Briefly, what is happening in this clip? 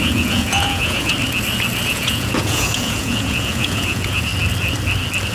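A dense, steady chorus of calling animals, high-pitched and rapidly pulsing without a break.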